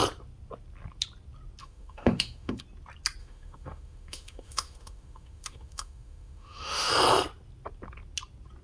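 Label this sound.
slurping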